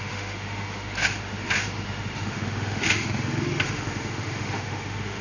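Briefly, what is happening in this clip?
Blaw-Knox asphalt paver's diesel engine running steadily.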